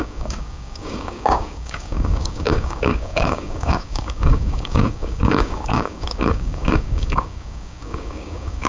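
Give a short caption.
Close-miked biting and chewing of large crumbly white chunks.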